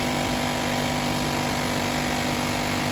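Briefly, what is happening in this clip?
Rotary-barrel minigun firing at a very high rate.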